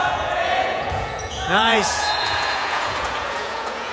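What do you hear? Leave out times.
Volleyball rallies in a large, echoing gym: the ball is struck and thuds, and players and spectators break into several bursts of shouting and cheering as points are won.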